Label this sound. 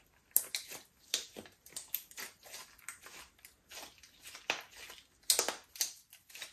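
slime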